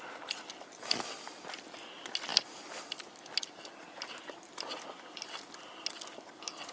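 Footsteps on a dirt forest trail: irregular crunches and scrapes underfoot, without a clear steady rhythm.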